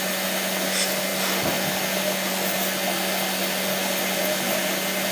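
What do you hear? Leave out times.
Steady electrical hum over a constant hiss.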